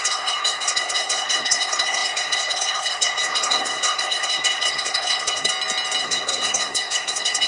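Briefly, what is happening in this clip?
Level-crossing warning bell ringing rapidly and continuously, with several steady ringing tones, as the half-barriers lower.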